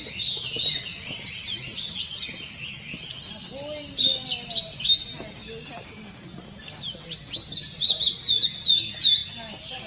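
Male blue-and-white flycatcher (Cyanoptila cyanomelana) singing: several phrases of clear, high sliding notes separated by short pauses, the longest and loudest phrase near the end.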